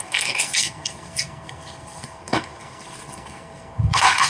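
Light rustles and scrapes of paper and plastic cutting plates being handled at a die-cutting machine, with a single sharp click about two and a half seconds in and a louder scraping rustle near the end.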